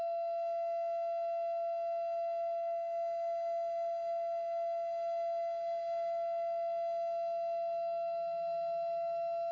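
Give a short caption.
Federal Signal Thunderbeam outdoor warning siren, turned by an RSH-10 rotator and fitted with a broken reflector disc, sounding a loud steady alert tone. The pitch holds level, with no rise or fall.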